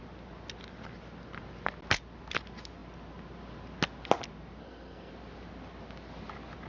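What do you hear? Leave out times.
Scattered sharp clicks and taps.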